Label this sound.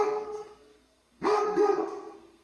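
dog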